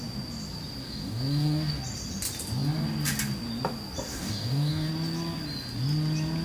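Low animal calls, each rising and falling in pitch, repeating about once a second with several overlapping, over a steady high-pitched whine.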